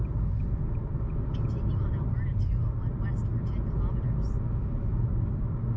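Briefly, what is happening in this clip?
Steady low drone of engine and tyre noise inside a car's cabin, cruising at highway speed.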